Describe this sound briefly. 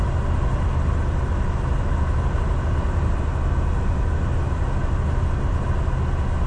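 Semi-truck's diesel engine and tyre noise heard from inside the cab at a steady highway cruise: an even low drone that does not change in pitch.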